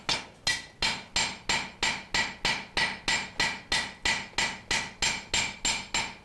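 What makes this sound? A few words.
hammer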